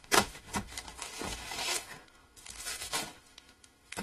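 Cellophane wrap crinkling and tearing as a sealed Donruss Elite trading-card box is opened by hand: a few sharp crackles and a short rustle.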